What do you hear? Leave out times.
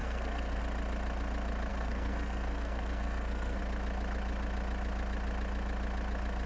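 Engine idling with a fast, even chugging.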